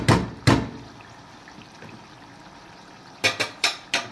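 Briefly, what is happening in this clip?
Steel ladle knocking and scraping against a metal pot as mutton and trotters are stirred while frying, over a steady sizzle.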